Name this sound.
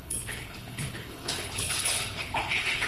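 dog claws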